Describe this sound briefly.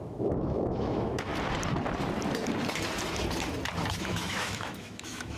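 Heavy rumble from a large missile-strike explosion.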